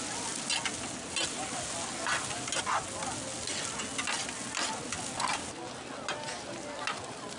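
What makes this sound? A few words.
wok stir-frying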